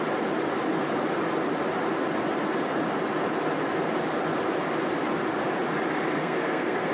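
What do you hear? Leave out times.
Steady rushing noise on a Boeing 737 flight deck in flight: air streaming past the airframe and the air-conditioning.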